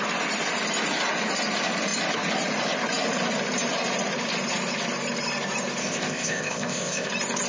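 JCB backhoe loader's diesel engine running steadily under load as it digs and lifts soil, with a couple of short knocks about one and two seconds in.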